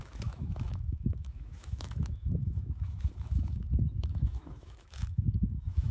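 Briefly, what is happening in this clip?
Dry grass and reed stalks crunching and crackling underfoot in irregular steps, with a low rumble of wind on the microphone.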